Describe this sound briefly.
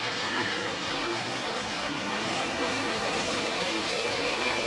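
Loud, steady roar of an aircraft engine, with a few steady tones that come and go.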